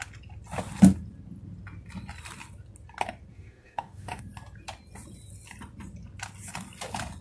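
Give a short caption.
A puppy chewing and crunching dry kibble from a metal bowl, in many short crisp crunches.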